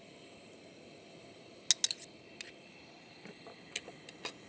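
A few light clicks and taps of a spoon against a bowl and pan as butter is added, the sharpest about two seconds in, over a low steady background hum.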